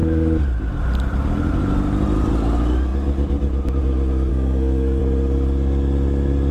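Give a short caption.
Kawasaki Z800 inline-four motorcycle engine running while riding.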